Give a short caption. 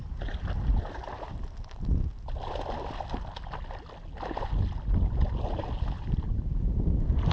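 Wind buffeting the microphone, a low rumbling noise that swells and drops in gusts, with a few short knocks.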